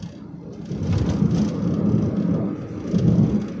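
Rumbling road and engine noise of a moving vehicle heard from on board, swelling louder about a second in.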